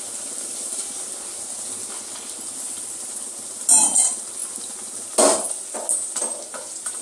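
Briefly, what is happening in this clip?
Puri deep-frying in hot oil in a metal kadai: a faint, steady sizzle.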